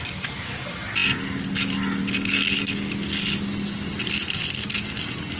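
A die-cast toy race car pushed by hand along a concrete floor, its small wheels scraping and clicking in several short bursts, with a faint low hum behind.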